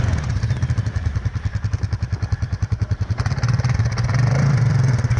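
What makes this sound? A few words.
ATV engine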